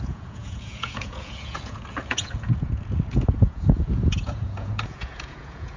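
BMX bikes riding on concrete: a low rolling rumble of the tyres with creaks and clicks from the bikes, and a louder run of knocks about two and a half to three and a half seconds in.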